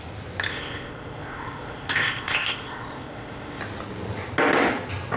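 Four light clicks and taps of a spoon and small bowls being handled and set down while salt is added to mashed potato: one about half a second in, two close together a little past the middle, and one near the end.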